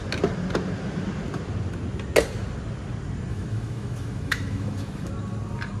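A Type 1 EV charging connector is unplugged from an electric car's charge port and handled. It gives sharp plastic clicks and knocks, a few close together about half a second in and the loudest just before the middle, over a steady low hum.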